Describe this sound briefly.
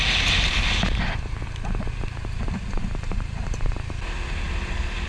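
Motor scooter riding along a road: its small engine runs steadily under a rush of wind noise.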